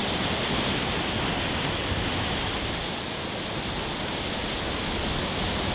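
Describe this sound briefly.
Waterfall on a mountain stream: a steady, loud rush of falling water.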